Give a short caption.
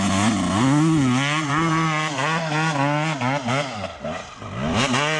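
Motocross bike engine at high revs climbing a steep sand hill, its pitch surging up and down again and again as the throttle is worked.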